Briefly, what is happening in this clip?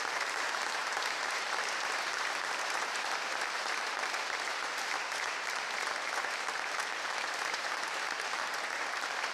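Audience applauding.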